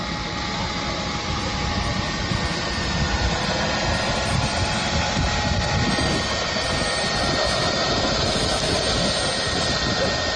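Jetcat turboprop turbine running on the ground, a steady whine over a rushing noise as it turns the propeller, growing a little louder about two and a half to three and a half seconds in.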